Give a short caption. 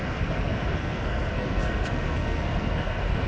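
Steady low rumble of background ambience with a faint hiss above it and no distinct events.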